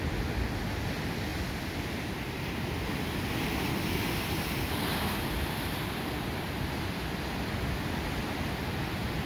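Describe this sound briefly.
Ocean surf: waves breaking and washing in a continuous rush.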